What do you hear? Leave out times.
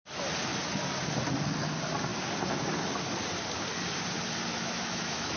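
Steady, loud rushing noise of rain and running floodwater, with a hydraulic excavator's engine running low underneath.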